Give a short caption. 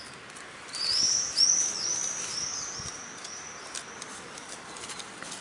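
Domestic hens pecking and pulling at grass close by: a scatter of small clicks and rustles throughout.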